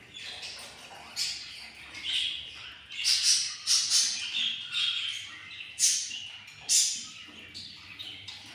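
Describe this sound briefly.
Budgerigars calling: many short, high squawks in two busy bouts.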